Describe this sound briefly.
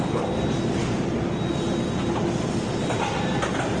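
Rotor aluminium die-casting machine running in a workshop.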